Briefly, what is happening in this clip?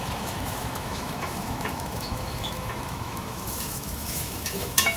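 Egg-wrapped gimbap rolls frying on a flat steel griddle with a steady sizzle, broken now and then by sharp clinks and scrapes of a metal slotted spatula against the griddle.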